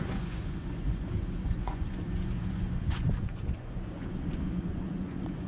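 Wind buffeting the microphone as a steady low rumble, with a faint steady hum underneath and a few light knocks and clicks.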